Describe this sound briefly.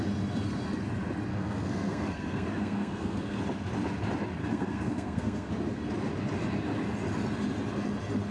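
Freight cars of a mixed manifest train rolling past close by: a loud, steady running noise of steel wheels on the rails.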